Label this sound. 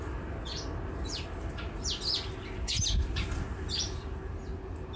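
sparrow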